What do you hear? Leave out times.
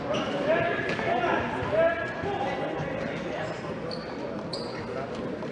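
Indoor futsal game in a large, echoing sports hall: the ball being kicked and bouncing on the hard floor amid players' and spectators' shouts.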